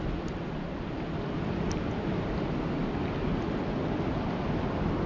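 Steady rain falling on a lake, an even, deep hiss with a few faint drop ticks.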